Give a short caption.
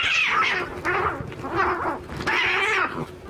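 Cats fighting: dense, overlapping screeching and yowling as two cats grapple.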